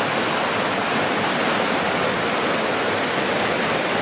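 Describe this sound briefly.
Steady rush of a waterfall cascading down a rocky creek.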